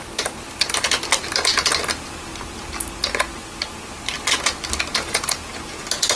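Typing on a computer keyboard: bursts of quick keystroke clicks with short pauses between words, the longest pause about two seconds in.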